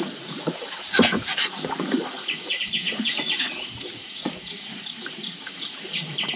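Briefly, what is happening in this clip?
Birds calling from the riverbank forest in repeated quick runs of high chirps, "jid jid jid", with scattered sharp clicks and knocks from handling gear in a wooden boat.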